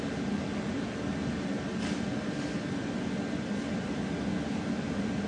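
Steady machine hum running throughout, with one light click of metal parts being handled about two seconds in.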